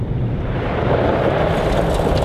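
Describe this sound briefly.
A four-wheel drive running along a gravel road under a steady low rumble.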